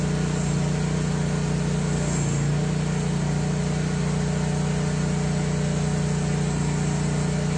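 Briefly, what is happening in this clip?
Briggs & Stratton 13.5 XR single-cylinder engine of a 1-ton QH12 mini excavator running steadily.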